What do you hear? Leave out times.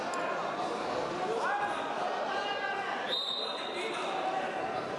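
Several people shouting and calling out over one another in a large, echoing sports hall. Many of the calls rise in pitch.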